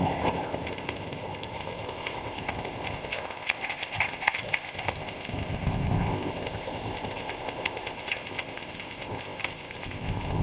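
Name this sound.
scuba bubbles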